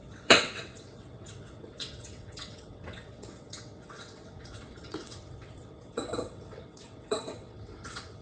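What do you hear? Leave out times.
Fork clicking and scraping on a plate with small wet eating sounds, an irregular scatter of light clicks.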